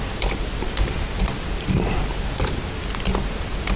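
Slow typing on a computer keyboard: about half a dozen separate keystrokes, roughly one every half second.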